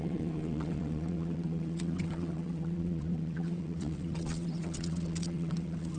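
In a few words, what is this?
boat motor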